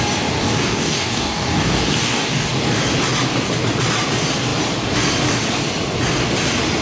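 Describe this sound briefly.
Electric locomotive hauling a long container freight train through at speed without stopping.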